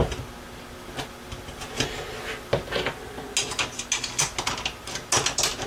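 Light, irregular clicks and taps of an Allen key and metal corner bracket against aluminium extrusion as the frame's corner bolts are tightened, coming more often in the second half.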